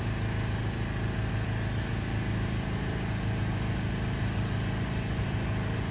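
An engine running steadily at a constant speed, with no change in pitch, as a shipping container is lowered on a container trailer's hydraulic lift arm.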